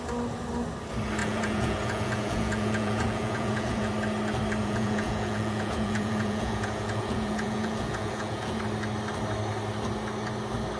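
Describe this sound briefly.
QIDI X-Max 3 CoreXY 3D printer printing, its motors whirring with a steady hum and rapid ticking as the print head moves.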